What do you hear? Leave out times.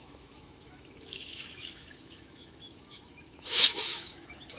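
Metal basin dipped into a river and lifted out full, water splashing and pouring off it in three bursts.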